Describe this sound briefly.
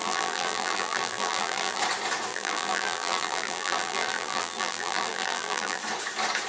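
Small model steam engine running with a rapid fine ticking and a steady steam-and-burner hiss, short of steam because the boiler is not making quite enough.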